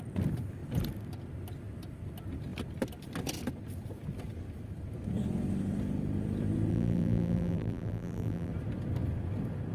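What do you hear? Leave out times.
Mercedes-Benz car driving, heard from inside the cabin.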